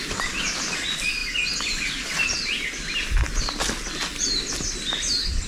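Birds chirping, a busy run of short high notes, over a hiker's footsteps on a forest trail, with one heavier thump about three seconds in.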